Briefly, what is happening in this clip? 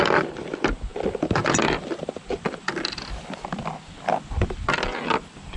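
Bagged metal ramp brackets and bolts being handled and shifted about in a cardboard box.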